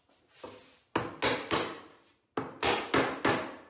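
Mallet blows on a block of wood held over glued walnut dovetail joints, driving the joints down to seat them. There is a faint tap, then two quick runs of blows, three and then four.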